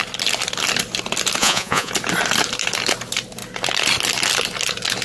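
MRE plastic heating bag and entree pouch crinkling and crackling in a rapid, irregular run as they are handled, the hot pouch being worked out of the bag.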